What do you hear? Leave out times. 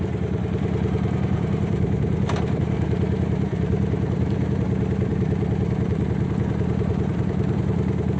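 Motorcycle engine running loud while riding.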